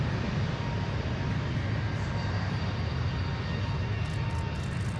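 Embraer E195-E2 airliner's Pratt & Whitney PW1900G geared turbofan engines at takeoff thrust during the takeoff roll: a loud, steady rumble with a faint high whine over it.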